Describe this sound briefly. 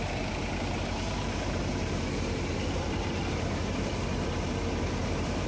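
Sonalika 50 RX tractor's diesel engine running steadily at constant speed, driving a thresher.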